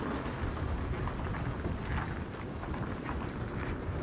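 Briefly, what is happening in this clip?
Heavy flatbed tractor-trailer loaded with cut steel bridge beams rolling slowly past.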